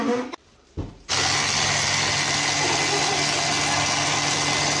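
Handheld electric mixer switched on at about one and a half seconds in and running steadily, its twin whisks beating eggs and sugar in a plastic jug. It is preceded by a brief voice and a single knock.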